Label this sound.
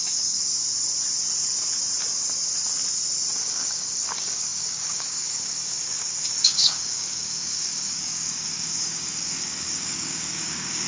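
insects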